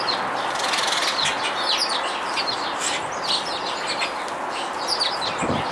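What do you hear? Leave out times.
Small songbirds chirping.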